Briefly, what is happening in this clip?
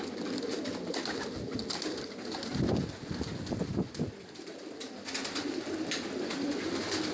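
Many domestic pigeons cooing together in a continuous overlapping murmur, with scattered short clicks.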